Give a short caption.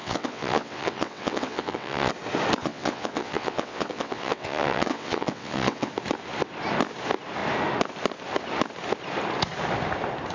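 Aerial fireworks shells bursting directly overhead.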